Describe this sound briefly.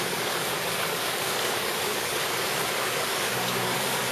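Heavy rain pouring onto a flooded patio, a steady hiss of drops splashing into standing water.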